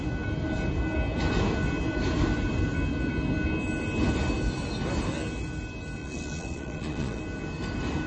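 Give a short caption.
Union Pacific freight train of autorack car carriers rolling past at speed: a steady rumble of wheels on rail with repeated clacks, and a steady high-pitched tone over it.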